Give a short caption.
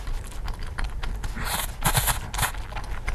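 Close-miked chewing and biting.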